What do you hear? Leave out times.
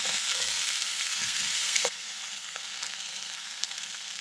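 Chicken and peppers sizzling in a hot frying pan while a wooden spatula stirs and scrapes, with a few knocks of the spatula against the pan.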